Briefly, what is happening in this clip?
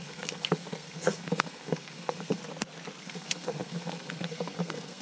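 Rain falling on the lake and the boat: a steady hiss with scattered, irregular sharp taps of individual drops, over a faint steady low hum.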